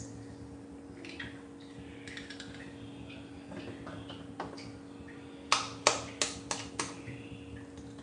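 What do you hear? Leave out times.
Raw eggs being cracked open.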